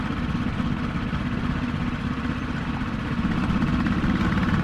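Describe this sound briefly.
Royal Enfield Classic 350's single-cylinder engine running as the motorcycle is ridden.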